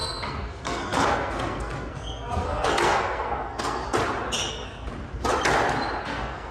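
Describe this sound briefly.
Squash ball struck by rackets and hitting the walls of a glass-walled court: sharp impacts come at irregular intervals and ring in a large hall, with low voices in the background.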